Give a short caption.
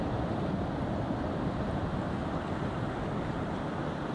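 Ocean surf washing steadily against a rocky shore, a loud, even rush of noise, with wind buffeting the microphone.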